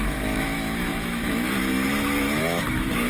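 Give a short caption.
Dirt bike engine picked up by a helmet camera, its pitch rising and falling again and again as the throttle is opened and closed.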